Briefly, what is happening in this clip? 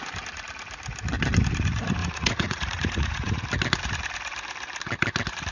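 Enjomor model hit-and-miss petrol engine running on its governor, set with a weaker governor spring.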